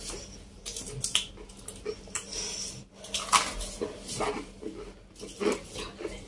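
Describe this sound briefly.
Close-up crunching and chewing of dry, sweet rusk toast: irregular sharp crunches as pieces are bitten off and chewed.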